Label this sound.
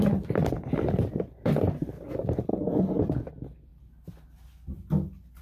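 knocking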